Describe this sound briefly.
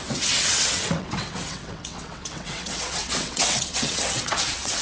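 A soft-sided tool bag scraping and bumping along a concrete floor as a dog drags it by its handle, in uneven rasping surges.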